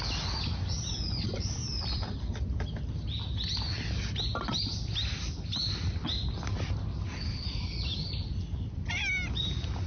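A cat crunching dry kibble from a bowl, with a few sharp crunches, most of them in the middle. Small birds chirp in the background, with a quick falling trill near the end.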